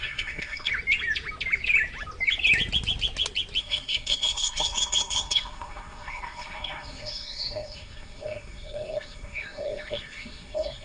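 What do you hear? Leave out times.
Birds singing and chirping.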